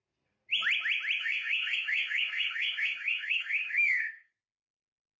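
Black-capped lory giving a rapid run of about fourteen identical whistled notes, each sweeping sharply upward, about four a second. It starts a little under a second in and stops a little after four seconds.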